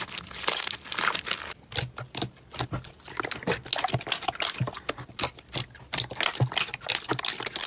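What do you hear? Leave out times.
Hands working slime at close range. First come loud squelching, crackling bursts as slime is pressed against a wire grill.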